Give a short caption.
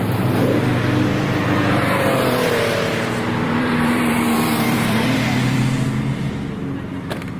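Car engines running on a race track, their pitch rising and falling with throttle and gear changes.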